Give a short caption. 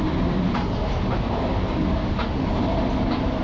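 Steady running rumble of an NS VIRM double-deck electric intercity, heard from inside the driver's cab while running through a tunnel.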